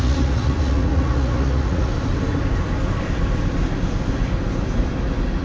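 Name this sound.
diesel locomotive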